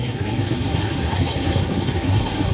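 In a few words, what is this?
rooster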